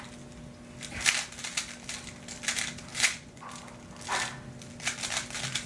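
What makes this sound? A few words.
Rubik's cube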